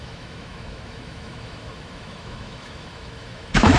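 Low steady rumble, then about three and a half seconds in a sudden loud splash at the surface beside the boat as the hooked jack crevalle thrashes.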